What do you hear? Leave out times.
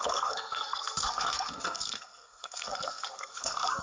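Water splashing and sloshing against a camera held at the surface as a swimmer moves through the water, in uneven surges.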